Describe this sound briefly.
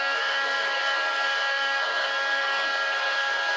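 Heat gun blowing steadily with a whining motor tone, heating foam to soften it for bending.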